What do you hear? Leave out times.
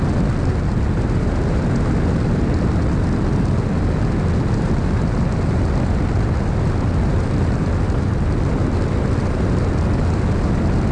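Beechcraft Bonanza S35 in a climb, its six-cylinder engine and propeller giving a steady drone, heard from under the wing mixed with loud rushing airflow over the microphone.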